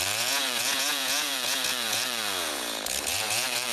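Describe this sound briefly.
Stihl MS290 two-stroke chainsaw cutting through a fir log, its engine pitch rising and falling over and over as it works through the wood.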